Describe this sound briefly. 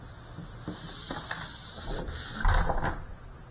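A few scattered knocks and clicks over quiet room tone.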